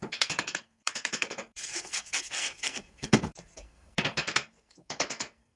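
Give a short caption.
Hammer tapping and knocking on a wooden frame as its joints are driven together, in quick runs of taps broken by short pauses, with wooden parts knocked and shifted on the bench between them.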